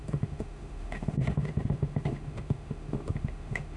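Small flush-cut snippers working at old wiring and solder on a toy-car light part: a run of light, irregular clicks and snips, the loudest about one and a half seconds in.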